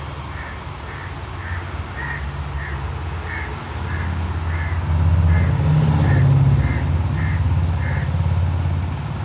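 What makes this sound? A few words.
bird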